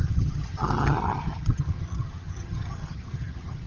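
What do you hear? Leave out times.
Domestic cat purring up close while being stroked by hand.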